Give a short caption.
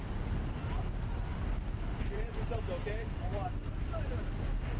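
Loud, steady drone of a skydiving jump plane's engine together with the rush of wind through its open door, heard from inside the cabin. Faint voices are buried under the noise.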